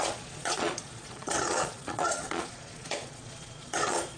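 A spoon stirring green beans curry in a cooking pan, about six strokes against the pan, mixing in a little added salt.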